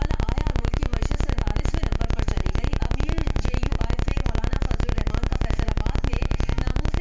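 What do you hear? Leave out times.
Loud, steady low buzzing noise with a very fast, even pulse, holding at one level throughout, with faint muffled sound beneath it.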